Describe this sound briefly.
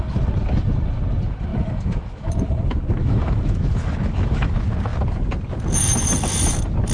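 Wind buffeting the microphone aboard a small sailing yacht.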